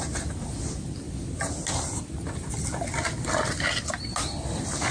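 Wooden sticks being handled and set in the ground: scattered rustles and light wooden knocks, with one sharp knock about four seconds in, over a low steady rumble.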